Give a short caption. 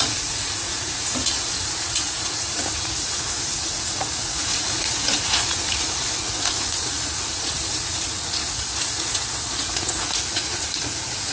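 Fish balls deep-frying in hot oil: a steady sizzle, broken by a few sharp pops and clicks.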